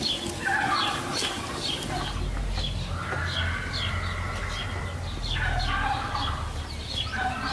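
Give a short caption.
Birds calling: several bouts of rapid warbling calls over a steady run of short, high chirps, with scattered sharp clicks.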